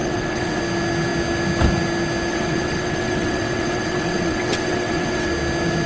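Steady hum and hiss with two constant whining tones, one low and one higher, and a faint single knock a little over one and a half seconds in.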